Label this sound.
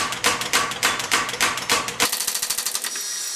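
power hammer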